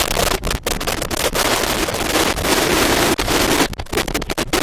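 A logo intro's audio put through heavy distortion effects, coming out as loud, harsh noise that fills the whole range, with a few brief cut-outs and a stuttering stretch near the end.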